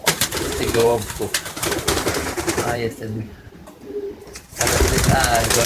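Racing pigeons cooing, a run of repeated low coos that drops away briefly a little after three seconds in, then picks up again near the end.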